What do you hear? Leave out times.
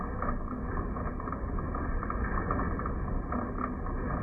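Drill press running with its bit boring through a steel bar, a steady cutting noise as steel chips curl off.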